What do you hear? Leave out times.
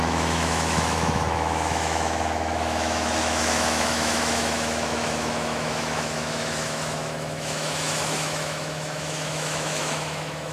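Cessna 150 light aircraft flying overhead.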